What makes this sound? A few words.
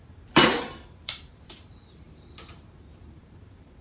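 measuring machine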